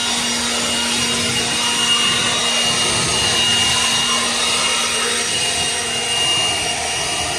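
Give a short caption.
Cordless leaf blower running at a steady high whine.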